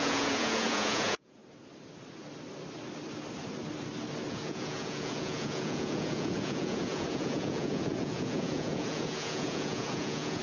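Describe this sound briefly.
Tour boat under way: its engine runs steadily beneath a loud rush of wind on the microphone and water along the hull.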